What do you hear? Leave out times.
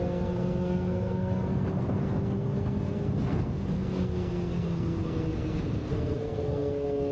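Kawasaki ZX-6R inline-four sport-bike engine running under way.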